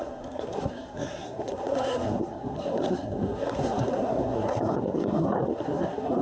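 Skateboard wheels rolling over rough pavement: a steady rumble that grows louder in the last couple of seconds, with a few sharp clicks along the way.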